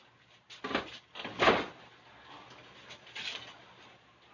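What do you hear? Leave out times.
Scattered knocks, clunks and rustling from a motorcycle being handled during cleaning.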